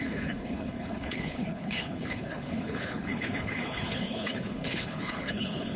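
A slotted metal spatula scraping and tapping against a large iron pan several times as an omelette is folded and pushed, over steady street noise. A few brief high tones sound around the middle.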